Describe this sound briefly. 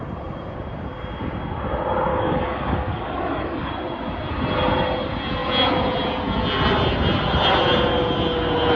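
Bombardier E-11A's twin Rolls-Royce BR710 turbofans at takeoff power during a touch-and-go climb-out, passing overhead. A high whine and a lower tone both slide slowly down in pitch as the jet goes over.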